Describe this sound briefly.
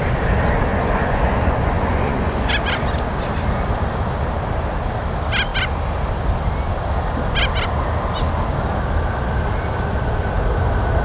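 Rolls-Royce Trent XWB engines of an Airbus A350-1041 giving a loud, steady roar during its landing roll-out.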